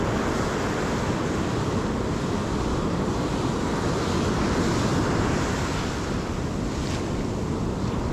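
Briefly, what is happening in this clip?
Ocean surf washing and breaking, with wind buffeting the microphone.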